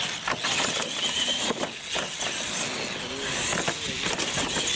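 Two radio-controlled monster trucks racing flat out on concrete: the electric motors and gearboxes whine, rising and falling, over tyre noise, with several sharp knocks as the trucks hit the ramps and land the jumps.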